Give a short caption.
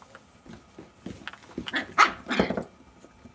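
Jack Russell Terrier puppies barking and yapping as they play-fight, in two loud clusters.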